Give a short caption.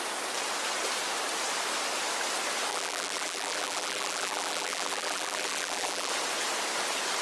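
Steady, constant rain falling on pavement: an even, dense hiss of drops.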